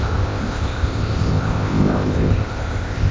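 Tattoo machine running with a steady low hum, its needle out and moving.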